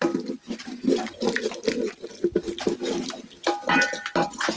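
A metal spoon stirring and scraping in an aluminium cooking pot, with many irregular short scrapes and knocks. A brief pitched animal call sounds about four seconds in.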